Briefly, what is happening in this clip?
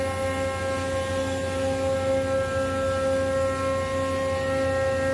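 Rexroth A4VG125 axial-piston hydrostatic pump running on a hydraulic test stand at about 1,780 rpm.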